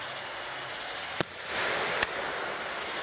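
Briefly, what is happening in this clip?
Aerial fireworks shells bursting overhead.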